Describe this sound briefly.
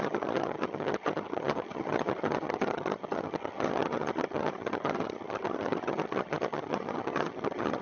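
A fast passenger train running at speed, heard from on board: a steady rush of wind and track noise broken by many small, irregular clicks.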